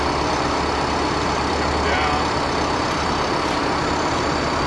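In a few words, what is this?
diesel engine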